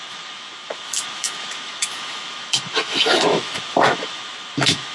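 Trading cards in clear plastic holders being handled and set down on a tabletop: scattered light clicks and taps with a brief rub, and a few louder plastic knocks between about three and four and a half seconds in.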